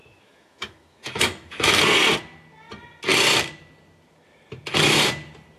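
Cordless impact driver running in three short bursts, driving bolts into the sawmill's legs, with a few sharp clicks between.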